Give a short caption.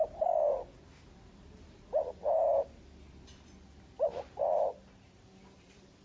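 Spotted dove cooing.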